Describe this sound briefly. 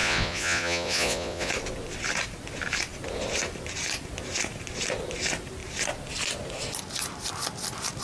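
A stack of cardboard game cards being thumbed through one at a time.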